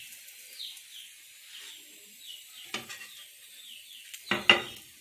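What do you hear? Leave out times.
Mooli paratha frying in ghee on an iron tawa, sizzling steadily, while a metal spatula scrapes and taps against the pan.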